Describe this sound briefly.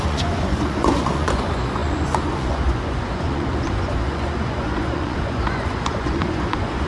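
Tennis ball struck with a racket and bouncing on a hard court during serve practice.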